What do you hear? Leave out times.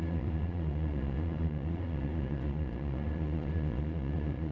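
Airbus A319 jet engines running steadily, heard from a window seat inside the cabin: a low rumble with a steady whine over it.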